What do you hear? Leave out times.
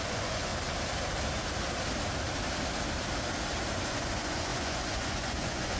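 Roar of Victoria Falls' Main Falls.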